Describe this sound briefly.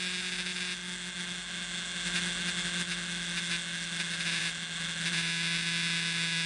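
Motorcycle engine running at a steady cruise, its note rising and falling slowly with the throttle, with wind noise rushing over the microphone.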